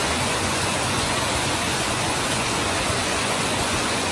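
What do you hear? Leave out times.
Heavy rain falling steadily, with water streaming off a roof edge: an even, unbroken hiss.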